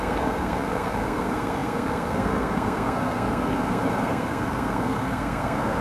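Steady low background hum and noise with no distinct events.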